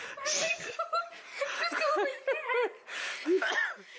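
A girl laughing in several breathy bursts, her voice breaking into short high wavering sounds between them.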